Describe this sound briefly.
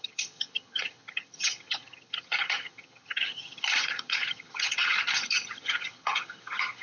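A person chewing and biting food close to the microphone.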